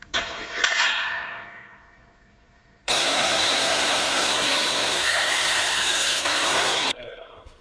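Belt grinder grinding a steel knife blade: a steady rushing grind that starts about two and a half seconds in and stops abruptly about four seconds later. Before it, a fainter ringing sound fades away.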